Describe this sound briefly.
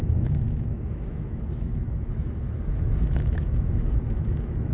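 A car driving along an open road, heard from inside the cabin: a steady low rumble of tyres and engine that swells and eases slightly with the road.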